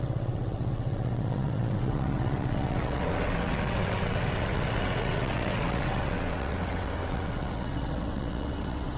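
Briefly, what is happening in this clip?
Kioti DK6010SE compact tractor's diesel engine running steadily under load while the front-loader bucket works loose soil, the drone swelling and easing a little as the tractor moves nearer and farther.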